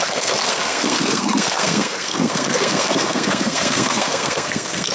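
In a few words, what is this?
wind and waves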